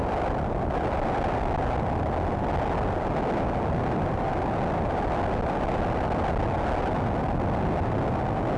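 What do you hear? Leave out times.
Heavy wind noise buffeting the camera's microphone while riding down a snow slope.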